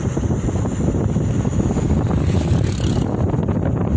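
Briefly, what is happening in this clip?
Wind buffeting the microphone over the steady rumble of a vehicle on the move, with a thin, steady high hiss.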